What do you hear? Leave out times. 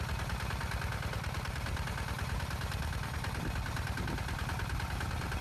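Single-cylinder diesel engine of a two-wheel walking tractor running steadily under load as it pulls a disc plough through sandy soil.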